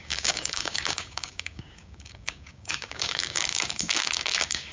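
Foil wrapper of a Pokémon card booster pack crinkling and crackling as it is worked open by hand, a pack that resists being opened. The crinkling eases off for about a second and a half near the middle, then comes back dense.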